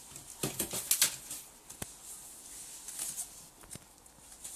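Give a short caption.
Cardboard shipping box being opened and handled: irregular taps, scrapes and rustles as the lid and flaps are pulled open.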